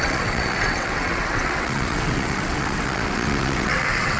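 Steady background noise with a low rumble, like road traffic or wind on the microphone; no distinct tool or part sounds stand out.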